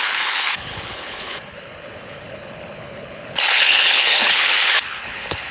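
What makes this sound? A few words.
frying pan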